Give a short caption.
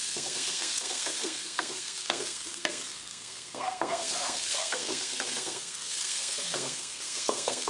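Carrot strips and bell pepper sizzling in oil in a nonstick wok, stirred with a wooden spatula that knocks and scrapes against the pan in frequent short clicks. The frying hiss swells and fades several times as the vegetables are turned.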